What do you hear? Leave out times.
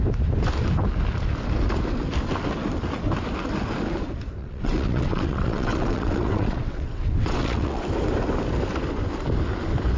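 Mountain bike descending a dirt trail at speed: tyres rumbling over the dirt with scattered knocks from the bike, and wind buffeting the microphone.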